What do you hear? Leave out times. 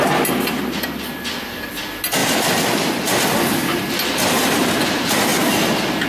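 Factory workshop noise.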